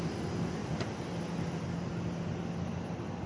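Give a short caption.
Steady rush of jet aircraft noise.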